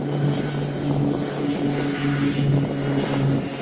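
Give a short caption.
Beech B100 King Air's twin Garrett TPE331 turboprops at takeoff power during the takeoff roll.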